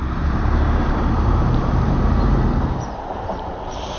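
A Honda Rebel 1100's parallel-twin engine idling with a steady low note, which stops about three seconds in as the bike is shut off. A steady background rumble of noise carries on under it.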